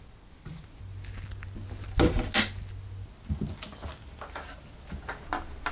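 Wooden bar billiards table being handled: two sharp clacks close together about two seconds in, then a string of lighter clicks and knocks as its hinged top is lifted open.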